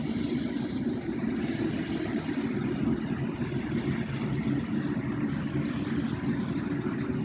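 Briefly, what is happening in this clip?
Freight train passing at close range.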